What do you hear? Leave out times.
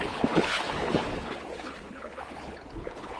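Shallow, fast river riffle rushing and splashing around a wader's legs as he moves through the current, with wind buffeting the microphone.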